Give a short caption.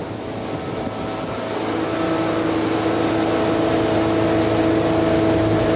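Bayliner 1750 runabout's engine running steadily while the boat is underway, with wind and water rush.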